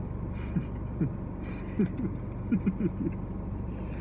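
Steady low hum of a vehicle, with a few short, falling low-pitched sounds about a second in and again two to three seconds in.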